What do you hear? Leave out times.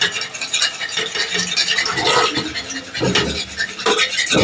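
Chhena (cottage cheese) balls frying in hot oil in a steel kadai.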